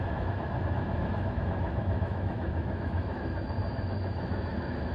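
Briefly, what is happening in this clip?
Steady running noise of a passenger train coach at speed: wheels rolling on the rails and the coach body rumbling.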